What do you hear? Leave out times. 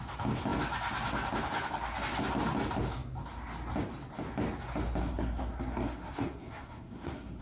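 Bristle brush scrubbing oil glaze onto a canvas.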